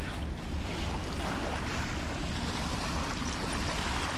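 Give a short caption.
Wind buffeting the microphone, with small waves lapping and breaking on a shingle shore. Steady throughout, the low wind rumble the loudest part.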